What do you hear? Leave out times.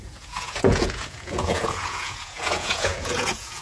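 Irregular knocking, clattering and scraping of objects being handled.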